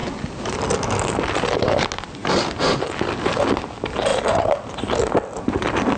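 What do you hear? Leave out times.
A plastic candy wrapper crinkling and tearing open.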